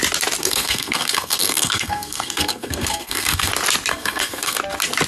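Small plastic miniature pieces and capsule parts being handled, making a quick, irregular run of light clicks and rattles.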